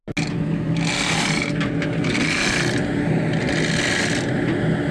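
Manual chain hoist being hauled hand over hand, its hand chain rattling and clicking through the hoist in repeated pulls about every second and a half, lifting an auxiliary engine.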